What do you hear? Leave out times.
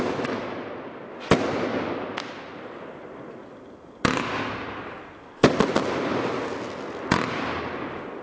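Hades Party 98-shot, 20 mm calibre firework cake firing.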